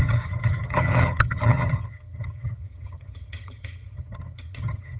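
Low rumble of wind and handling noise on an action camera's microphone. After about two seconds it quiets to scattered crunches of footsteps on dry leaf litter.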